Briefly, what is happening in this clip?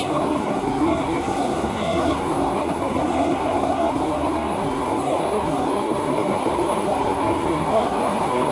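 UD Quester truck's diesel engine running under load as the tractor-trailer rounds a hairpin at low speed, growing steadily louder as it comes closer.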